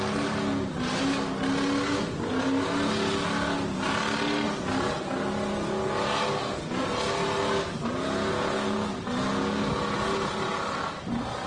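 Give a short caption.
Pickup truck engine at full throttle, dragging a weight-transfer sled in a truck pull. Its pitch repeatedly sags and climbs back as the engine labours under the load.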